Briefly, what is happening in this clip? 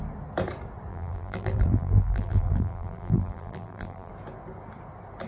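Small screwdriver clicking and scraping on the terminal screws inside the open plastic housing of a KG-H06 pendant control station, in scattered light ticks.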